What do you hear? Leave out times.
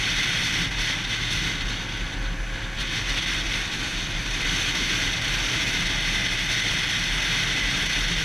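Yamaha YZF-R6 sport bike on the move, its inline-four engine running under way with steady wind rush over the camera.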